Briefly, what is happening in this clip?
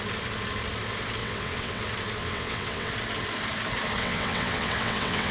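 Toyota HiAce's 2RZ 2.4-litre inline-four petrol engine idling steadily.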